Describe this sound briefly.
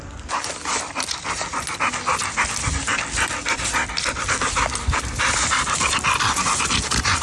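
A pit bull-type dog panting with its mouth open as it rolls on its back in dry dirt and leaves, with scuffling and crackling from its body and the leash on the ground.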